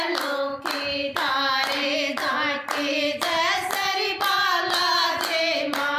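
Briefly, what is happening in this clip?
A group of women singing a devotional Hindu bhajan together, clapping their hands in a steady beat.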